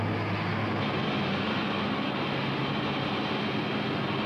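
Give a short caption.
Loud live rock band noise: distorted electric guitar and bass droning on held notes.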